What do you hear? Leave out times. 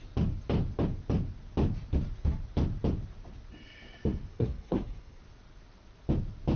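Knocking on a sheetrock ceiling.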